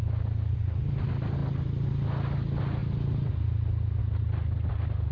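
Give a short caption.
Motorcycle engine running while riding, heard from the rider's seat with wind rushing over the microphone; its pitch shifts a few times with the throttle.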